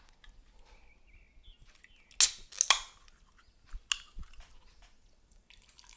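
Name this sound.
drink pour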